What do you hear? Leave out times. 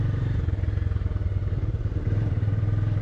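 Motorcycle engine running as the bike is ridden slowly along a dirt track, heard from the rider's seat. The engine note is steady.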